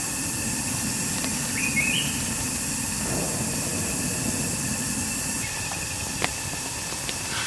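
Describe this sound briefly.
Outdoor wood-fire cooking ambience: a small fire burning under a flat stone with a steady hiss, over a steady drone of insects and a few short bird chirps. Scattered sharp snaps.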